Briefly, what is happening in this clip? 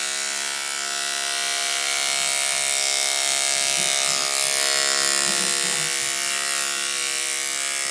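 Andis AGC2 ProClip two-speed electric dog clippers running with a steady hum as they trim the hair between a dog's paw pads.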